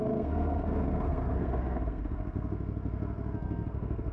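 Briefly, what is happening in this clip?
Yamaha MT-10's crossplane inline-four through a full decat exhaust, ridden through traffic.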